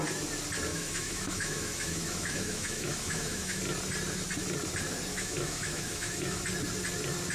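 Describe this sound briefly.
Model Engineer beam engine running slowly.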